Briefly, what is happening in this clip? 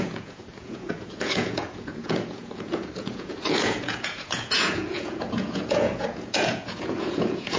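Cardboard packaging handled and opened by hand: a string of sharp knocks, taps and scrapes against the box, with rustling as the contents are slid out.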